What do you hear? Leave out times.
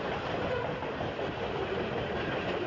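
A long CN mixed freight train's cars rolling past, their steel wheels running on the rails in a steady, unbroken rolling noise.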